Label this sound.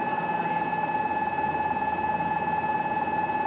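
departure buzzer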